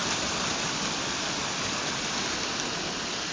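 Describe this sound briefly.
Small sea waves washing over sand and around black basalt rocks at the shoreline, a steady rush of moving seawater.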